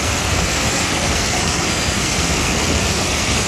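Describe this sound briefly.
Steady rushing water: an even, unbroken hiss.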